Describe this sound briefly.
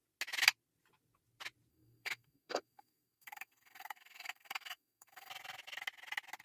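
Short metal scrapes and clicks on a vacuum cleaner motor's metal housing as its locking tabs are bent closed by hand.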